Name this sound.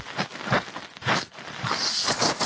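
handling noise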